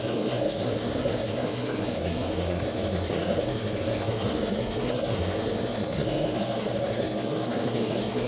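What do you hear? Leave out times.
A bench-mounted engine is spun over with a cordless drill on its crankshaft pulley.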